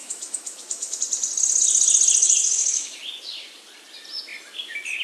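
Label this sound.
bird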